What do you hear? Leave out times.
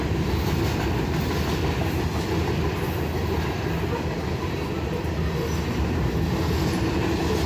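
Covered hopper cars of a freight grain train rolling past, their steel wheels running steadily and loudly on the rails.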